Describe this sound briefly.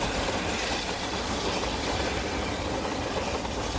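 Steam-hauled train running along the rails: a steady rushing noise with wheel clatter over the rail joints.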